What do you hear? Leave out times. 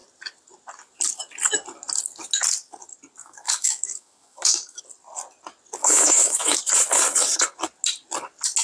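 Two people eating at close range: chewing and crunching food, including freshly ripened sweet-potato-stem kimchi.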